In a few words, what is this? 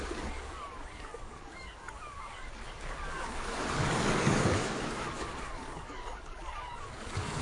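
ocean waves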